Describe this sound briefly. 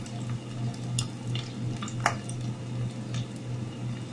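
Breaded sushi ball deep-frying in hot oil: faint sizzling and bubbling with a few sharp pops scattered through it, over a steady low hum.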